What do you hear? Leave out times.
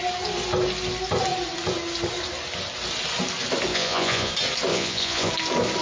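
Sliced shallots and garlic sizzling in hot oil in a metal wok, with a spatula clicking and scraping against the pan as they are stirred, over a faint steady hum. The shallots are being sautéed until wilted.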